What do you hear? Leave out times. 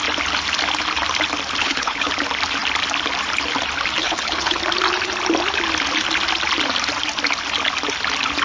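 Spring water pouring steadily from a bamboo spout into a stone basin: a continuous splashing trickle with a low, wavering tone under it.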